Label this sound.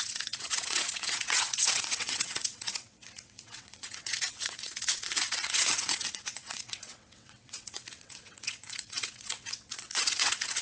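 card pack wrapper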